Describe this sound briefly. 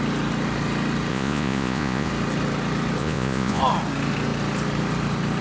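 Ride-on lawn mower engine running steadily as the mower drives across grass.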